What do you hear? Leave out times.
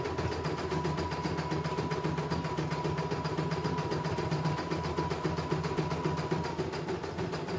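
CNY E900 computerized embroidery machine stitching a design: a fast, even run of needle strokes under a thin motor whine that steps up and down in pitch several times as the hoop moves.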